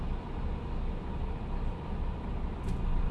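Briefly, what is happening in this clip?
Recorded inside a JR Kyushu KiHa 125 diesel railcar: its Niigata DMF13HZ diesel engine is running at a standstill.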